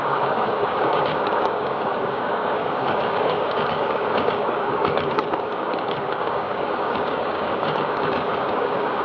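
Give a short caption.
Riding aboard a 7.5 inch gauge miniature train: the steady running noise of the locomotive and wheels on the track, with a few faint clicks.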